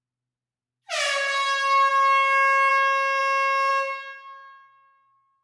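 One long air horn blast on a single high note, starting about a second in, held steady for about three seconds and then fading away.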